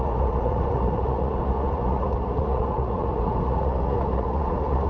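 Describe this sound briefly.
Steady noise of a vehicle on the move: a constant low rumble with road and wind noise and no change in speed.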